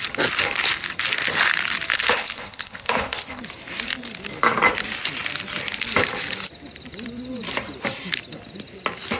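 Dry onion skin crinkling and tearing as it is peeled off by hand, in irregular crackly bursts that thin out and turn quieter after about seven seconds.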